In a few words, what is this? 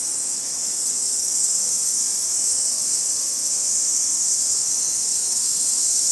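insects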